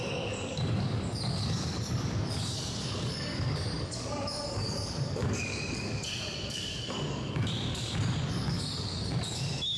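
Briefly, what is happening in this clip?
Basketball game play in a gym: the ball bouncing on the court and sneakers squeaking in short, frequent chirps.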